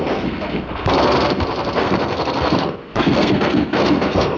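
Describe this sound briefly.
Small-arms battle fire: rapid bursts of automatic fire mixed with single rifle shots, almost continuous.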